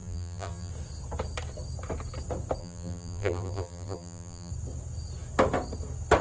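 Scattered light clicks and knocks of hands handling metal parts and battery cables at a Ford Bronco's fender-mounted starter solenoid, the two loudest about five and a half seconds in. Under them runs a steady high-pitched drone and a low hum.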